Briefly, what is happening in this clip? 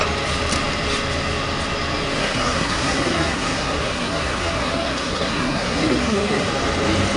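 Fuel dispenser running as it pumps petrol into a motorcycle's tank: a steady machine hum over a low rumble.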